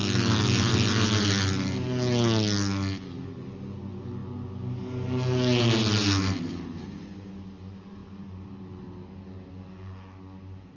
Silverstone Circuit, Towcester, UK - british motorcycle grand prix 2019 ... moto three ... fp2 ...
british motorcycle grand prix 2019 ... moto three ... free practice two ... maggotts ... lavalier mics clipped to bag ...